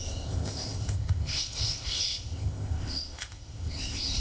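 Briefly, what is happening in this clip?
Wild parrots chattering in clusters of short, high chirps over a low, steady rumble.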